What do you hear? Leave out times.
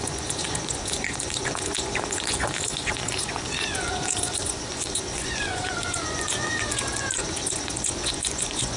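A kitten eating soft wet cat food close to the microphone: quick, irregular wet chewing and smacking clicks, a few of them louder than the rest.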